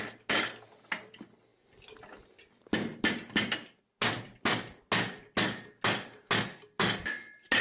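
Hammer blows on metal at the rear of an Isuzu 4BD1T diesel engine, about three sharp strikes a second, some ringing briefly, with a short let-up around one to two seconds in.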